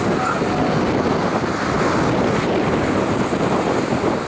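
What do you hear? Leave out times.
Storm wind blowing hard across the microphone over heavy sea surf, a loud steady rush with no break.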